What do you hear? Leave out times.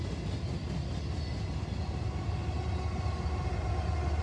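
Union Pacific GE diesel locomotives sounding a multi-note air horn for a grade crossing.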